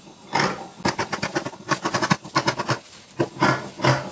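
Scissors cutting through folded fabric: a quick run of blade snips from about half a second in, then a few slower, separate cuts.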